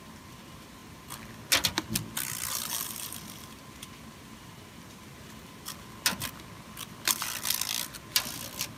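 Large beetles hitting a window screen: irregular sharp taps and clicks in small clusters, with a brief scratchy rustle about one and a half seconds in.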